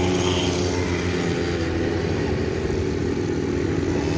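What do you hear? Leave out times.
Quad bike engine running steadily near at hand.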